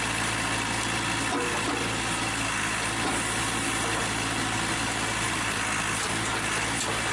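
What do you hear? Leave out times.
1998 JCB 210S Series II backhoe loader's four-cylinder Perkins diesel running steadily while the backhoe arm digs and swings.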